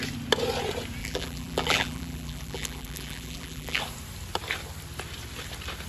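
Clams being stir-fried in a wok: irregular knocks and scrapes of the spatula and shells over a steady sizzle.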